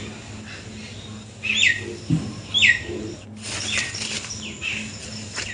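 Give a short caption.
Birds calling.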